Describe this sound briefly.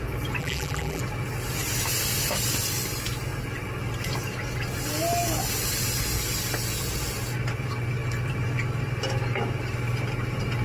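A ladle stirring vinegar in a stainless steel pot as sugar and salt are dissolved into it: liquid swishing.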